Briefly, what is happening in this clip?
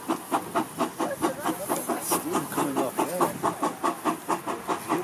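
Steam locomotive exhaust chuffing in a rapid, even beat as it hauls its train of carriages away.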